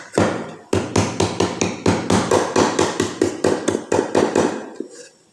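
Hands tapping rapidly on the base of an upturned aluminium cake tin resting on a wooden chopping board, about four or five sharp taps a second for some four seconds, stopping near the end. The tapping loosens the set besan milk cake so the tin can be lifted off.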